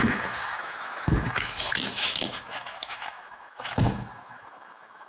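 A few faint clicks and knocks, the sharpest and loudest about four seconds in, over a little hiss at the start.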